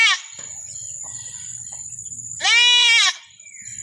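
A young black goat bleating twice: a short high bleat at the very start and a longer one about two and a half seconds later.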